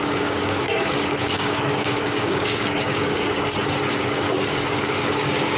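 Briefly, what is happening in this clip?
Chopped onions frying in mustard oil in a kadhai, a steady sizzle, while raw potato chunks go into the pan.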